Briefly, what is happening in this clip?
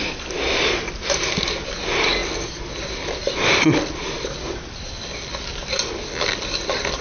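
Metal floor-lamp parts clinking and scraping as the pole and collar are screwed into the metal base.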